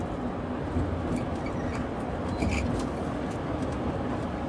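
Steady engine rumble and road noise of a tour bus driving, heard from inside, with scattered light clicks and rattles.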